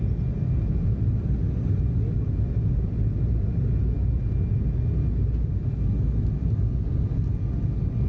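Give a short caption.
Jet airliner cabin noise over the wing of an Embraer E190.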